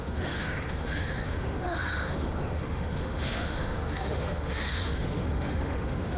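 Crickets trilling, a steady high-pitched tone, over a steady low hum of night ambience, with faint scattered distant sounds.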